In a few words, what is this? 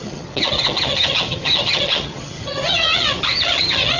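squeaky toy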